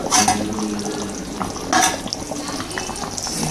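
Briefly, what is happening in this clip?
Aluminium plate used as a lid clinking against a cooking pan as it is handled and lifted off.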